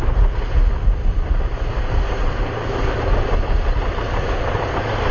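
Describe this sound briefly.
Heavy diesel construction machinery, bulldozers and dump trucks, running and working, a steady low engine rumble.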